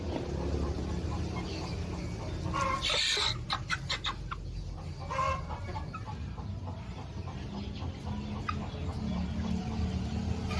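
Indonesian kampung chickens clucking. A loud burst comes about three seconds in, followed by a quick run of sharp clicks, and a short call near the middle.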